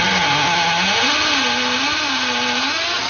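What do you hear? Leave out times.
Two faint handling knocks.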